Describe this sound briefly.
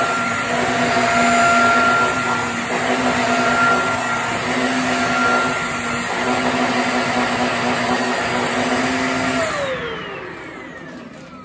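Shark Rotator NV-series upright vacuum cleaner: a few light handling clicks.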